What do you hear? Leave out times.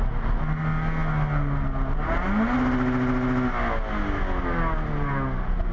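Sports car's engine heard from inside its stripped, roll-caged cabin. The note sags.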